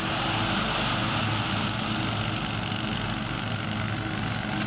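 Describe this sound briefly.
Small lawn-mower engines running together at a steady pace: a riding lawn tractor and the engine-powered mower decks it tows, cutting grass.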